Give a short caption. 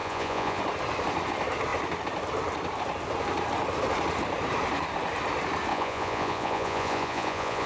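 EMD WDP4B diesel locomotive's horn blaring continuously in several tones as the express approaches at speed.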